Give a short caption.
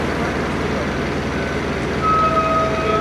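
Steady hum of idling emergency-vehicle engines with indistinct voices of people talking nearby. The background shifts abruptly several times as the shots change.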